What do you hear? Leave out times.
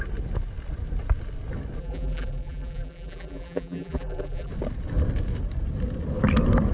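Water sloshing and splashing, with a few sharp knocks.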